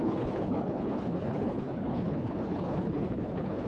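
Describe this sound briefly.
Strong wind buffeting the camera microphone, a steady loud rush with no separate events.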